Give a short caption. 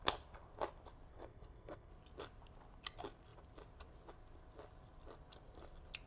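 Close-up crunching and chewing of a crisp toasted rice cracker (bánh đa) loaded with green mango and shrimp salad: a run of sharp, irregular crackles.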